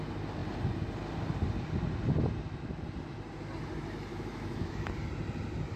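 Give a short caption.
Kobelco 220XD LC hydraulic excavator's diesel engine running steadily while the boom and arm are worked.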